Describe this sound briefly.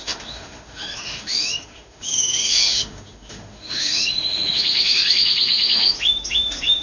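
Spanish Timbrado canary singing: short, fast trills early on.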